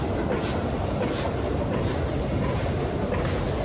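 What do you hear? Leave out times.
Paper doner-box forming machine running at production speed.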